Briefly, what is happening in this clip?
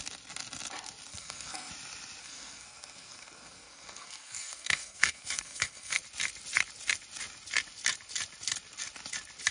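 Thick beef steak sizzling on a wire grill grate over glowing charcoal.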